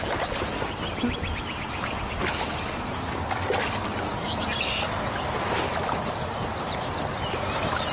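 Birds singing: a short high phrase repeats a few times, with runs of quick high notes between, over a steady outdoor background hiss.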